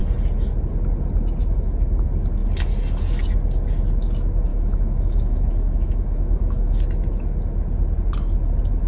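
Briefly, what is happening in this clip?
Steady low hum inside a car cabin.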